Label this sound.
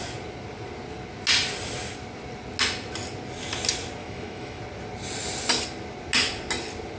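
cutlery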